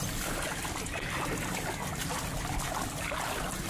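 Water hyacinth leaves rustling and crackling, with light sloshing of shallow water, as people wade through the dense plants.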